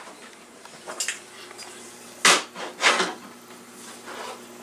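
Knocks and clatter of stiff cowhide leather being spread out on a folding worktable and a metal T-square set down on it. There are several separate knocks, the loudest about halfway through.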